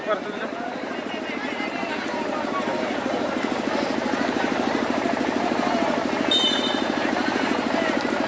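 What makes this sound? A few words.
motor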